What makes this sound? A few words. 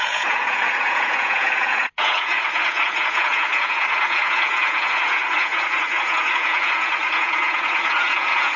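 toy motor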